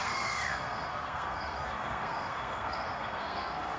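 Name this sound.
birds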